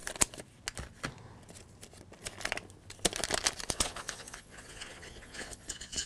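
Thin plastic LEGO Minifigures blind-bag packet crinkling in the hands and being torn open, an irregular run of sharp crackles, busiest about halfway through.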